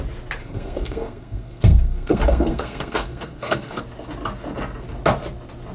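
Cardboard card box and foil packs being handled and set down on a table: a dull thump about one and a half seconds in, another sharper knock near the end, and scattered light taps and clicks.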